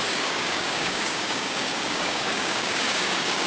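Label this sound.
wind in leaves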